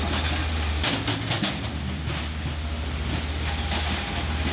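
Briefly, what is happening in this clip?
Hydraulic excavators' diesel engines running steadily, with sharp metal clanks and knocks as a bucket works against a river boulder, over rushing river water.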